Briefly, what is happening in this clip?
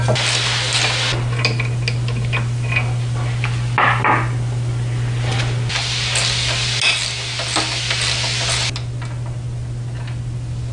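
Steel hand tools (sockets, wrench and ratchet) clinking and clanking against the cast-iron parts of a 1920s Chandler & Price platen press while it is unbolted: irregular sharp metal clinks.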